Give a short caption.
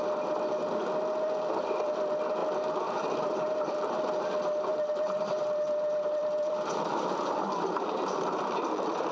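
Steady mechanical whir of a running cine film projector.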